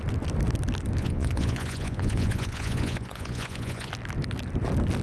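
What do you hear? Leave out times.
Jet airliner landing in rain, its engine noise mixed with gusting wind on the microphone.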